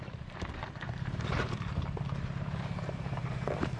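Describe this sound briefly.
Chevy Colorado ZR2 pickup crawling over rock and gravel at low engine speed.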